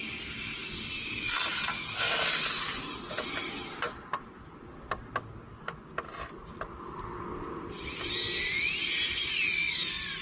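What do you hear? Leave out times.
Small electric motors of radio-controlled scale construction machines whining, the pitch rising and falling as they work.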